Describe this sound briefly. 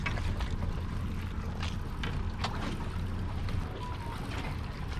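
Water splashing and dripping as a long-handled dip net scoops live squid out of a bait pen and dumps it into a boat's bait tank.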